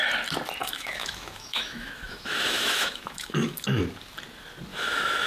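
A person slurping instant noodles off a fork in three hissy sucking draws, with chewing, a sharp click and a couple of short hums between them.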